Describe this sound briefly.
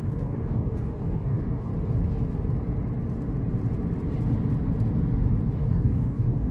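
Steady low rumble of a car's engine and tyres, heard from inside the cabin while driving, slowly growing louder.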